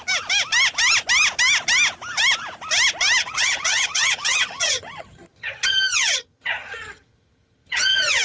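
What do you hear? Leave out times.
White-browed crakes calling: fast, overlapping chattering series of high, arched notes, in loud bursts that stop abruptly and restart after short gaps. It is a looped lure recording used to call crakes in.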